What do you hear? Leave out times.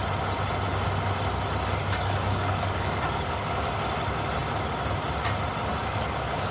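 Diesel engines of heavy crawler machines (Caterpillar 583 sidebooms and a crawler dozer) running steadily at close range, with a steady whine over the engine noise.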